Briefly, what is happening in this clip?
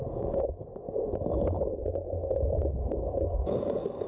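Muffled underwater sound from a camera in a waterproof housing: water gurgling and sloshing, with many scattered sharp clicks and knocks.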